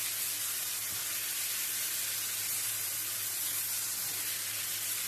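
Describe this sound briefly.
Chicken pieces with tomato sizzling in a stainless steel pot as they are stirred with a plastic spatula: a steady hiss with a low hum underneath.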